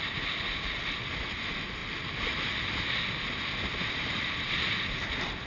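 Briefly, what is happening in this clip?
Steady rush of water streaming under a fast-moving windsurf board, mixed with wind on the microphone.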